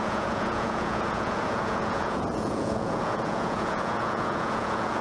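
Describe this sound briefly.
Honda FourTrax ATV engine running steadily on the move, under a dense rush of wind and trail noise.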